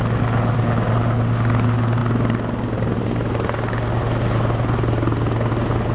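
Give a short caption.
Sikorsky S-76 twin-turbine helicopter hovering low and setting down, engines and rotors running.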